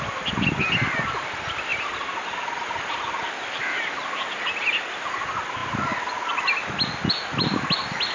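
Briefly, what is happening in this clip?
Several wild birds calling and singing together.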